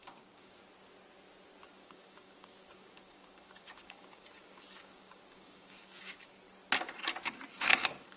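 A cassette being pushed into the Sansui SC-1110 deck's tape holder and the cassette door snapping shut: a quick cluster of sharp plastic clicks and knocks about seven seconds in, after a few faint handling ticks.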